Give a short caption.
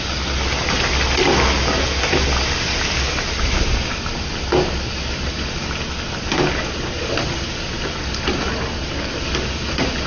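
Fried dal vadas being set down one by one on a paper towel over a plastic plate: faint, scattered soft taps and paper rustles at irregular times over a low background hiss.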